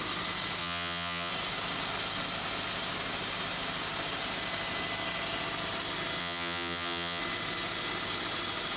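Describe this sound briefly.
Shelled corn pouring from a grain truck's hopper door into a grain auger's hopper, a steady dense hiss, with the auger's machinery running underneath.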